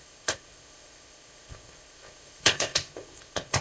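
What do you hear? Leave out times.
Scattered sharp clicks and taps of painting tools being handled against hard surfaces.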